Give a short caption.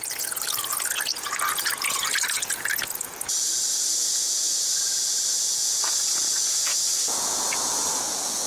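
Soft pieces of acorn jelly dropped into a bowl, a run of quick taps and clicks.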